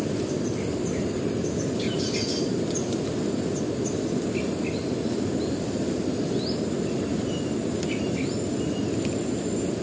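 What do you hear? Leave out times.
Steady low rushing outdoor background noise, with a thin steady high insect whine and a few short bird chirps scattered through.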